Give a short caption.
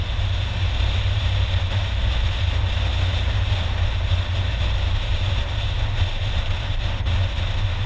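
Steady road and engine noise of a car driving, picked up inside the car by a dashcam.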